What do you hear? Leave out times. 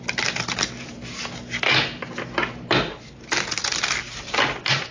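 A deck of cards being shuffled by hand.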